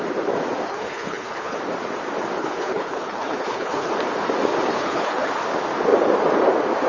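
Wind rushing over the microphone of a camera riding on a moving bicycle, a steady noisy rush that swells a little near the end.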